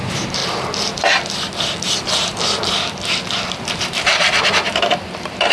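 Knife sawing back and forth through a cooked hamburger patty on a cutting board: faint, repeated scraping strokes, with a sharper click about a second in and a few louder strokes near the end.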